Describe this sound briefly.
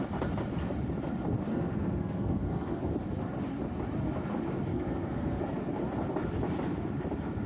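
Pakistan Railways Hazira Express passenger coach running along the track at speed, heard from its open door: a steady rumble of wheels on the rails with a few faint clicks.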